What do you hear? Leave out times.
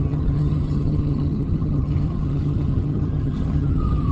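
Vehicle engine running steadily, heard from inside the cab while driving.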